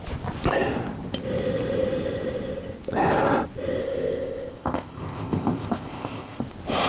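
A man sniffing red wine in a wine glass: one short, sharp inhale through the nose about halfway through, and a second, fainter breath near the end.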